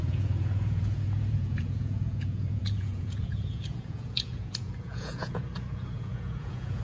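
A child eating noodles: chewing, a fork clicking against the plate several times, and a short slurp about four and a half seconds in. Under it runs a steady low hum that weakens about three and a half seconds in.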